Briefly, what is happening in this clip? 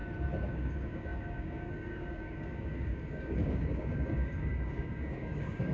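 Passenger train heard from inside the carriage.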